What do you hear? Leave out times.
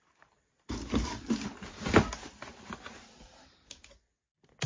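Epson Expression Home XP-4100 inkjet printer running a print job.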